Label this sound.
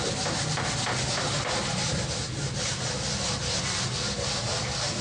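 whiteboard eraser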